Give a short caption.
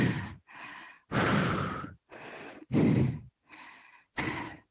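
A woman breathing hard while holding a plank.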